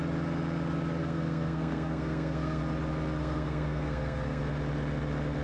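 Light aircraft engine and propeller running with a steady drone in flight, the pitch easing down slightly.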